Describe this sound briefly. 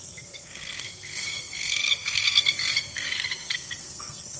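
Steady outdoor insect chorus, a high continuous hiss with faint ticking.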